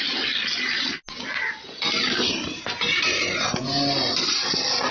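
Metal spoon clinking and scraping against a cooking pot as chicken curry is stirred, with water just added. A steady hiss of pouring water cuts off suddenly about half a second in, and irregular clinks and scrapes follow.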